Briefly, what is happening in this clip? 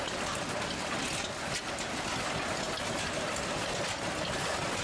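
Vintage stationary engines, among them a small red hopper-cooled engine with twin flywheels, running steadily at idle together. The sound is a dense, even mechanical clatter of exhaust beats and valve gear with no change in speed.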